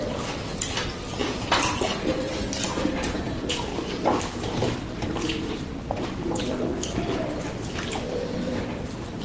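Rice and chicken curry being mixed by hand on metal plates: wet squishing, with many small irregular clicks of fingers and food against the metal, and chewing.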